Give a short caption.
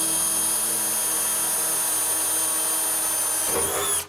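Cordless drill drilling holes in the lathe's metal chip guard.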